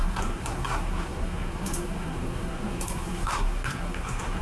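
A few faint, scattered clicks of a computer mouse, spread unevenly over several seconds, over quiet room tone with a faint steady hum.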